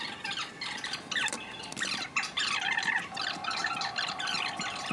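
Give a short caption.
Polystyrene foam squeaking in short, high, irregular squeals as a craft knife cuts and trims a small foam strip.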